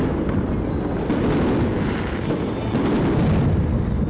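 Aerial fireworks shells bursting one after another: a loud, continuous barrage of booms and crackling, with stronger bursts at the start, about a third of the way in and again past halfway.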